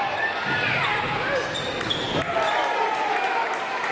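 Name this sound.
basketball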